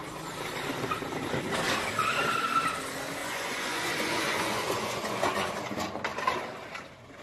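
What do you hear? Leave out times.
Acura CL doing a burnout, its tires spinning and squealing on the asphalt under a hard-running engine.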